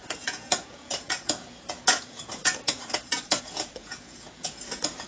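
Quick, irregular metallic clicks and taps, several a second, as a hand tool knocks and scrapes against the metal end bracket of an electric fan motor during reassembly.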